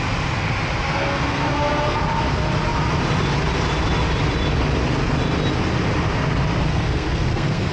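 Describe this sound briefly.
Road traffic on a wet street: a steady rumble and hiss of passing cars and motorbikes.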